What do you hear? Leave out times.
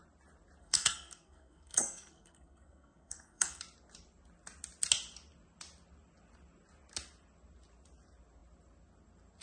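Heavy nippers snipping and crunching through a thick, crumbly overgrown toenail: a series of sharp, irregular clicks.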